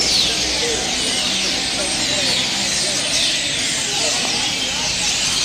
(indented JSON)
{
  "title": "Plaza de Cavana, Nerja - a flock of squeaking birds",
  "date": "2007-12-04 19:21:00",
  "description": "a flock of squeaking birds",
  "latitude": "36.75",
  "longitude": "-3.88",
  "altitude": "27",
  "timezone": "Europe/Madrid"
}